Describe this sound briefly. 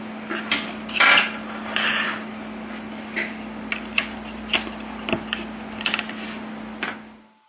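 Light clicks and taps of small plastic parts being handled as a smartphone's plastic motherboard cover is picked up and pressed back onto the frame.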